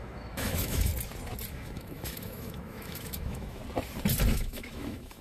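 Keys jangling and the handling of a Lincoln Town Car's door as someone gets in. The door shuts with a loud thud about four seconds in.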